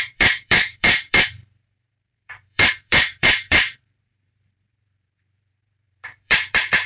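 Screwdriver tapping a thrust main bearing shell down into its saddle in an engine block: three runs of sharp taps, five, then four, then three, a few a second. The shell is a tighter fit than the others because of the thrust flanges on each side.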